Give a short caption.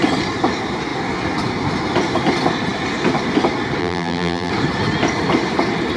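Narrow-gauge steam locomotive pulling out with its train.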